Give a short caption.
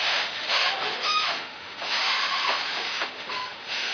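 Open-top freight wagons rolling past close to the track: steel wheels on the rails make a steady hissing, scraping noise with irregular clicks and knocks and a few brief squeals.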